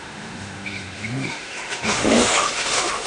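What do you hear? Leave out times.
African wild dogs mobbing a spotted hyena: a scattered run of sharp, high-pitched yelps and squeals.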